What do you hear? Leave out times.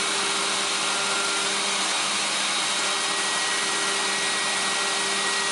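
DeWalt 611 compact router running as a CNC spindle while it mills, a steady rushing noise with a faint hum and whine of the motor underneath.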